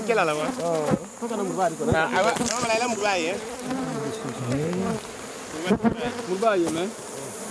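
A swarm of honeybees buzzing loudly around and inside a traditional woven basket hive, many bees passing close to the microphone so the buzz keeps rising and falling in pitch.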